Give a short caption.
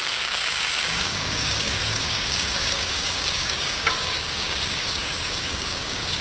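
Chicken ovaries and green peppercorns sizzling as they are stir-fried in a metal wok, with a steady hiss.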